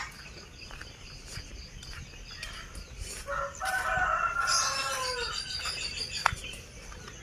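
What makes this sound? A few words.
rooster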